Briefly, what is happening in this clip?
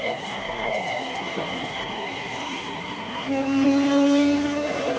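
Running sound of a JR West 321 series electric train with a Hitachi IGBT VVVF inverter: steady high inverter tones and traction-motor hums slowly rising in pitch over rail noise.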